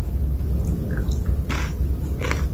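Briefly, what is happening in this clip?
Close-up chewing of a Reese's Dipped Pretzel, a chocolate- and peanut-butter-coated pretzel, with irregular crisp crunches throughout over a steady low hum.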